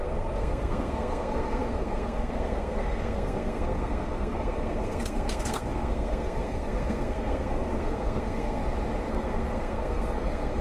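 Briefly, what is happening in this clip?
Steady rumble and rattle of a railway passenger carriage running at speed along the track, heard from inside the coach.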